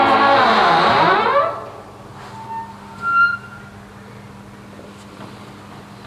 Bockenheim, Frankfurt am Main, Deutschland - frankfurt, fair, hall 9, singing door
Inside hall 9 on the studio floor. The sound of a door.
Frankfurt, Germany